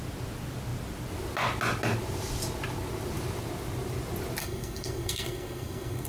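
Three quick, light knocks against a stainless steel mixing bowl about a second in, followed by a few fainter ticks, as egg is handled over the bowl.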